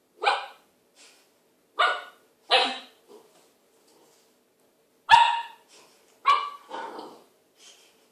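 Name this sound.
dog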